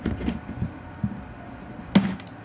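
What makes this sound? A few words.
snips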